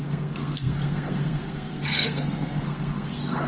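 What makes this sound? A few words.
engine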